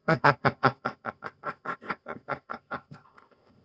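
A man laughing: a long run of quick, even 'ha' bursts, about six a second, that trails off near the end.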